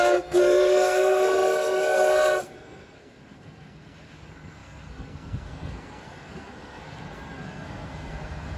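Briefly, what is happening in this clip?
Steam locomotive hauling a passenger train past with a steady running rumble that grows as it nears.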